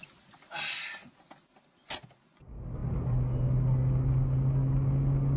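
A car's engine and road noise: a steady hum with a low drone, starting abruptly about two seconds in. Before it comes a quieter, fading stretch with one sharp click.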